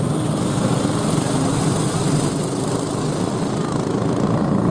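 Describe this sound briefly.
A pack of racing go-karts with 5 hp Briggs & Stratton Raptor flathead engines running laps together, their small engines droning steadily.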